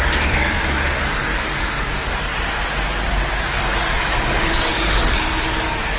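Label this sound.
traffic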